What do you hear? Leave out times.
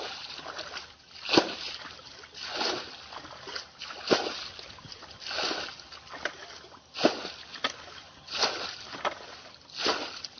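Water being bailed out of a muddy pool with a plastic bucket.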